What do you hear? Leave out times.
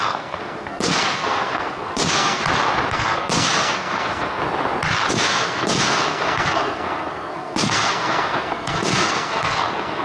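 Category 4 ring shells firework cake firing in a steady sequence.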